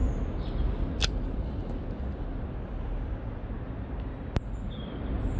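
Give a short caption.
Birds chirping over a steady low outdoor rumble.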